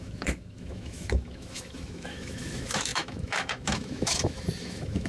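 Sharp clicks and knocks of deck hatch latches and a hatch lid being handled: two single clicks early, then a clatter of several knocks about three to four seconds in.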